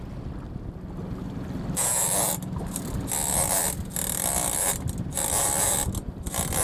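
Shimano Tiagra 30W big-game lever-drag reel with its ratchet clicker on, clicking in about seven short bursts from about one and a half seconds in as the spool turns under a hooked bluefin tuna.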